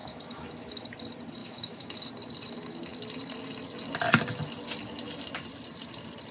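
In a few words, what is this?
pouring water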